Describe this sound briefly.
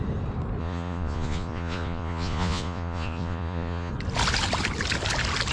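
Shallow river water running over stones.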